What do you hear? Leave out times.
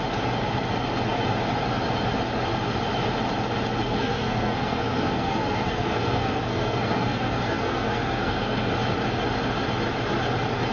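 Pine sap sizzling steadily as it melts in a small stainless steel pot on an electric coil burner at medium-high heat, with faint crackles; it is cooking a little too fast.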